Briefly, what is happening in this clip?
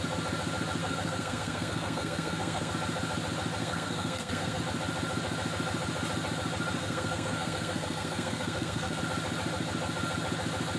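Homemade bandsaw sawmill driven by a HAITA engine, running steadily. There is a fast, even engine pulse and a steady high whine.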